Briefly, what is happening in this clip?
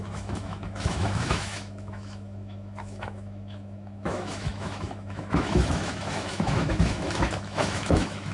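Plastic bags and cardboard packing rustling and crinkling as parts are lifted out of an aquarium filter's box, with scattered clicks and taps.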